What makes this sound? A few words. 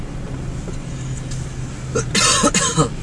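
cough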